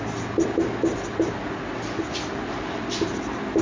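Marker pen writing on a whiteboard: short, irregular taps and squeaks of the felt tip as the strokes are drawn. Several strokes come in the first second and a half, then a quieter stretch with a couple of faint squeaks, and more strokes near the end.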